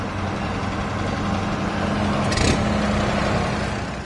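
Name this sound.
truck engine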